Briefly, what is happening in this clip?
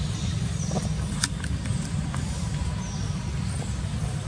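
Outdoor ambience: a steady low rumble under faint, high bird chirps.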